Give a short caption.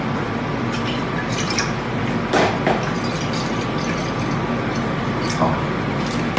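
Milk pouring from a plastic bottle into a steel pot, a faint steady liquid sound, with a few light knocks as the bottle is handled.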